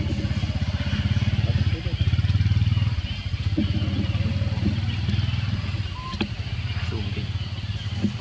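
A small engine idles with a steady low drone. In the second half a baby macaque gives a few short, rising squeaks, most of them near the end.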